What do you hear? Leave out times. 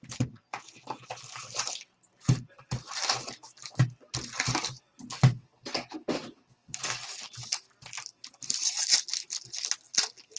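Trading card packaging being torn open and crinkled by hand: a run of sharp rips and crackles with a few handling knocks.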